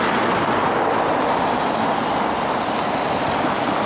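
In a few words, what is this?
car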